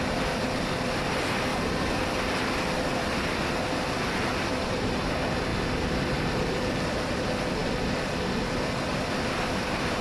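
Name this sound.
RC plane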